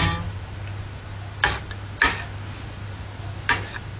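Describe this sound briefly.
A spoon knocking against the side of a stainless steel pan while stirring thick body butter.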